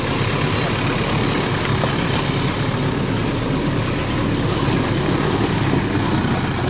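Toyota Hilux engine running steadily at low revs as the ute crawls over rocks and ruts, with a few sharp clicks from stones under the tyres.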